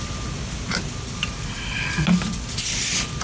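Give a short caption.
Scattered light clicks and knocks of hand work on a motorcycle's rear brake bleeder and line.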